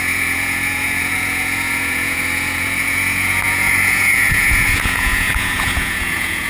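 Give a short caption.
Can-Am ATV engine running while being ridden over a dirt road, its pitch rising and falling with the throttle.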